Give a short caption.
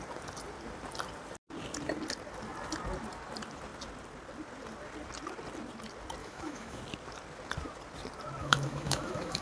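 Close-up chewing and wet mouth sounds of a person eating rice and curry by hand, with scattered small clicks and smacks and a few sharper ones.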